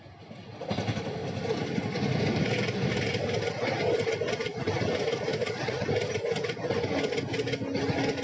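Indian Railways passenger train hauled by an electric locomotive passing close at speed. The locomotive's arrival brings a sudden loud rush about a second in, followed by the coaches rolling by with a rapid clatter of wheels over the rails and a steady hum.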